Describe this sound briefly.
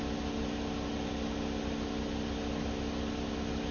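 Steady hum inside a running Toyota Camry's cabin, made of several even tones over a low rumble, with a few faint clicks as the fog light push-button switch is pressed.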